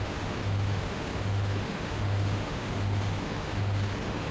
Sound effects > Objects / House appliances
Ceiling fan in silent room
Sound of my ceiling fan
Air-conditioner, Fan